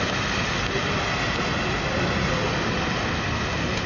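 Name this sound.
firework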